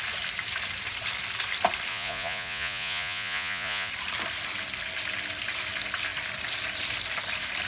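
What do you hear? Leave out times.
Macaroni and mortadella in mayonnaise sauce sizzling in a pan while being stirred with tongs. There is a steady hiss and two light knocks of the tongs against the pan.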